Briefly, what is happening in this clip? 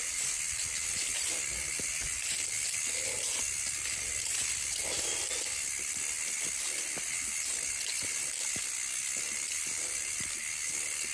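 Mountain bike rolling fast down a dirt singletrack strewn with dry leaves: steady tyre noise on dirt and leaves, with the bike rattling and ticking over bumps.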